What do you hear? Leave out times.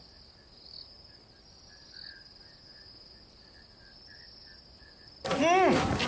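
Crickets chirping in a steady high-pitched trill.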